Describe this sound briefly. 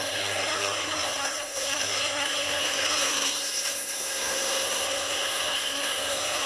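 Turning tool cutting into the wooden grip piece of a pen spinning on a lathe at about 1500 rpm, a steady scraping hiss of wood being shaved.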